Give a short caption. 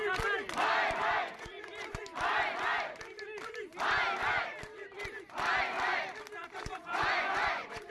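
A protest crowd shouting a slogan in unison.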